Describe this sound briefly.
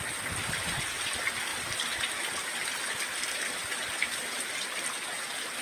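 Heavy wind-driven rain pouring on banana leaves and tiled roofs, a dense steady hiss that slowly grows quieter.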